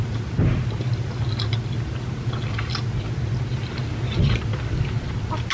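A person chewing a bite of air-fried chicken drumstick, with soft wet mouth clicks and smacks scattered through, over a low steady hum. The chicken is tender.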